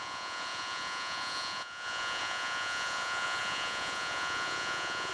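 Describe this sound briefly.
Steady high-pitched whine of jet turbine engines over an even rushing noise.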